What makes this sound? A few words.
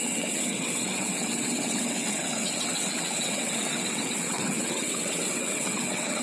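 water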